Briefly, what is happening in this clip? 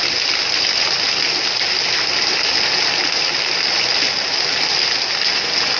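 Steady heavy rain, an even hiss of falling water.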